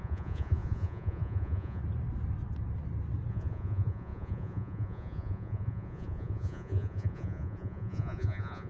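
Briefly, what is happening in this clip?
A car being driven, with a steady low rumble of engine and road noise throughout.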